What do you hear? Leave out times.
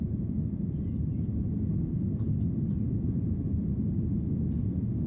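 Steady low rumble of jet engine and airflow noise heard inside the cabin of a Boeing 737-900 in flight, with its CFM56-7B turbofans running.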